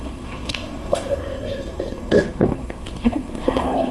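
Close-up chewing and mouth sounds of a person eating rice and fish with his fingers, with two louder sharp mouth sounds a little past halfway.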